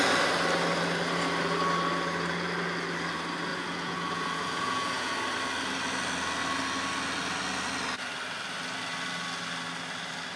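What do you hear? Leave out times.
Kubota M6040 tractor's diesel engine running steadily under load, driving a rear rotary tiller through the soil. It fades as the tractor moves away.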